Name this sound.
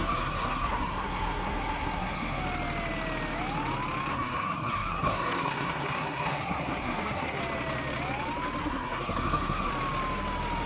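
siren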